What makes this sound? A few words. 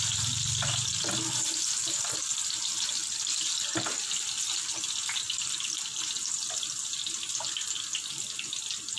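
frying food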